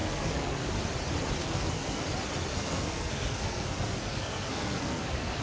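Steady, dense rush of Seljalandsfoss, a tall waterfall plunging from a cliff, heard close up.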